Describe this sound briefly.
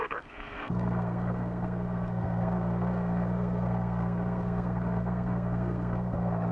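Indistinct mission air-to-ground radio voice, thin and narrow like a radio link, opening with a short high beep.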